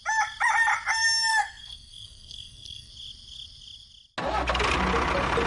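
A rooster crows once, about a second and a half long, over a steady high-pitched chirring. Near the end a loud, steady motor-like noise cuts in abruptly.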